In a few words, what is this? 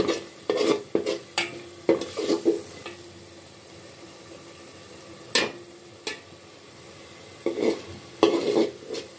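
stirring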